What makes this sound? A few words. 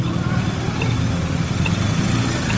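police siren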